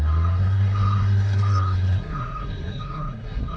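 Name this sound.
reversing alarm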